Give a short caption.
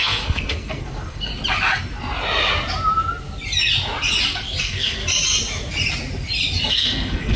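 Parrots chirping and squawking.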